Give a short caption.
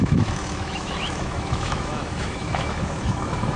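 Engine of heavy machinery running steadily.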